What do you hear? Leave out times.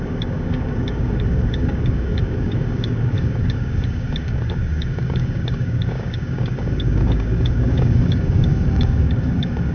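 Car driving, heard from inside the cabin: a steady low engine and road rumble that swells and eases with the driving.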